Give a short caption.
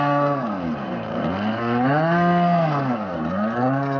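Engine of a radio-controlled Cherokee 140 model airplane, its pitch dropping and rising about half a dozen times as the throttle is worked while it taxis over grass.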